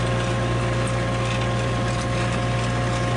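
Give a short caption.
Knikmops 130 mini loader running steadily while its batching bucket meters sand out of its spout, a constant mechanical clatter over the engine's steady hum.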